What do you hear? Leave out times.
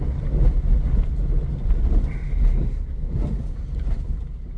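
Car engine and road noise heard from inside the cabin while driving slowly: a steady low rumble with a few faint knocks.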